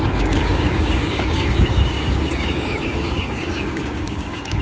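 Small birds chirping repeatedly over steady outdoor background noise, with a few faint clicks.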